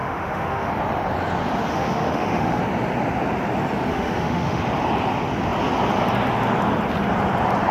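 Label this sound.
vehicle engine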